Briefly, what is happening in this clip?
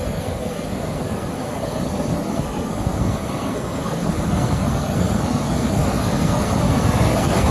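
Ocean surf breaking and washing up a sandy beach, a steady rush of water that swells louder several times as waves break.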